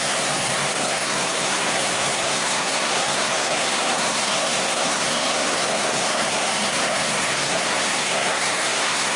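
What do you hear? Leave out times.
Marx tinplate toy trains running on three-rail track: a steady whirring and rattling of motors and wheels, easing briefly a few times as the trains move.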